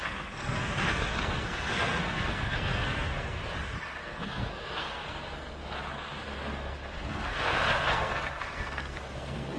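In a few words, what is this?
skis on snow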